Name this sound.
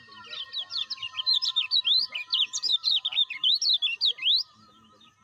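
white-eye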